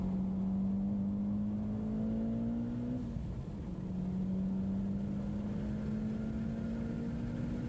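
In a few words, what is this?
car engine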